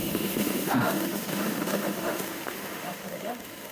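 Mountain bike rolling down a dirt trail, a steady rumble of tyres and rattle that fades as the bike slows. A rider gives a short 'ah' about a second in.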